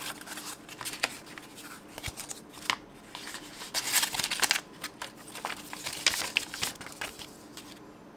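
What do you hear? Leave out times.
Paper cards and a cardboard packaging tray being handled: irregular rustling and scraping of card, with light taps and clicks as pieces are lifted out and set down. A faint steady hum runs underneath.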